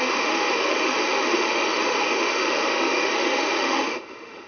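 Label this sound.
TV static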